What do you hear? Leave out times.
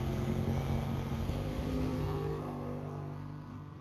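A mud drag truck's engine revs up hard at the launch and is held at full throttle as the truck pulls away down the mud pit, getting gradually quieter.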